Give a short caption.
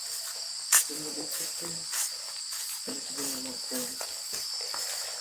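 Crickets chirping in a steady, high-pitched night chorus.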